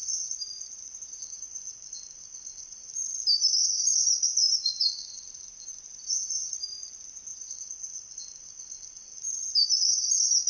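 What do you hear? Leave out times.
Dusk outdoor ambience: a continuous high-pitched chirring.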